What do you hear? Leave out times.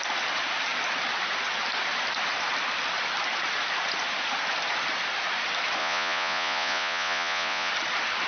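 Rain falling steadily, an even hiss with scattered small drip ticks.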